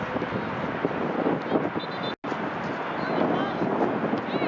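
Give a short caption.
Distant voices of soccer players and spectators calling across the field.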